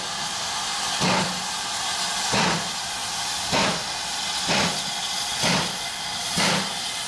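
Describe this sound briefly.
GWR 'Saint' class 4-6-0 No. 2999 'Lady of Legend', a two-cylinder steam locomotive, pulling away under load over a steady hiss of steam.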